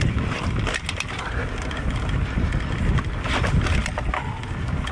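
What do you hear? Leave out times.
Mountain bike ridden along a bumpy dirt singletrack, with wind buffeting the microphone, a constant low rumble, and many irregular rattles and clicks from the bike over the rough ground.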